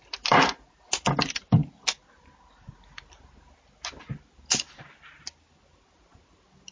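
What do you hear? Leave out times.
Thin plastic tape film being handled close up: polyimide (Kapton) tape peeled from its roll and crinkled between the fingers, giving scattered crackles, clicks and short tearing sounds.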